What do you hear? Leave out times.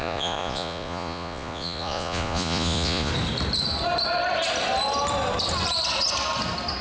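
Basketball game sounds in a large echoing gym: a ball bouncing on the hardwood court, sneakers squeaking in short chirps, and players calling out to each other.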